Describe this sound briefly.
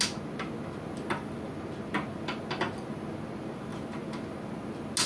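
Air curtain tube being pressed into the gravel of a glass aquarium by hand: a few scattered sharp clicks and taps.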